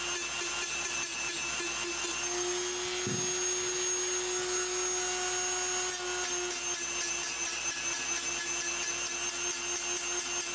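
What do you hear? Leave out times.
High-speed rotary tool with a cut-off disc running with a steady whine as it grinds off the rivets of a sheet-metal case.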